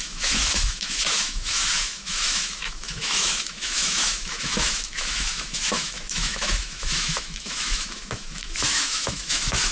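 A short straw hand broom sweeping bare dirt ground in quick, regular strokes, about two a second, with a few sharp clicks mixed in.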